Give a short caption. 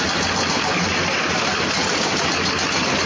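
Excavator-mounted hydraulic rock breaker hammering limestone in a rapid, unbroken run of blows, over the excavator's running diesel engine.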